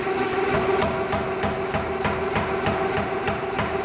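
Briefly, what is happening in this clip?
Nazel self-contained air power hammer striking a hot axe head in rapid, even blows while forge welding it, over the steady hum of the running hammer.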